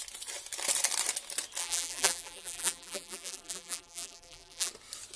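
Thin plastic packet crinkling as it is handled and opened, densest in the first half, then thinning to a few scattered light clicks and rustles.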